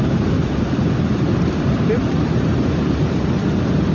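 Steady low rushing of river water running over the nearby falls and rapids.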